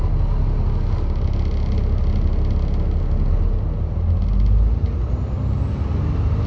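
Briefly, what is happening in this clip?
Alexander Dennis Enviro400 double-decker bus's diesel engine and drivetrain heard from inside the upper deck while driving.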